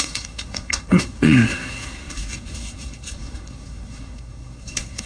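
Foil wrapper of a trading-card pack crinkling as it is pulled open, then quiet handling of the stack of cards with a few soft clicks near the end. About a second in, two short loud sounds falling in pitch.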